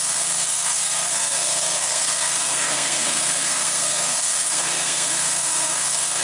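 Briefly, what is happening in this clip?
Steam pressure washer spraying, a loud steady hiss over the machine's low running hum.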